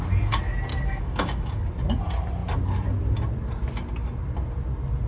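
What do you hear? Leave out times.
Irregular metallic clicks and scrapes of a flathead screwdriver working a parking brake shoe spring and its hardware into place on a rear hub, over a steady low rumble.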